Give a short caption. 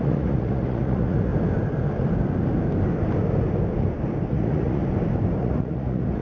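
New York City subway train (N line) running along the track, a loud steady rumble of wheels and car.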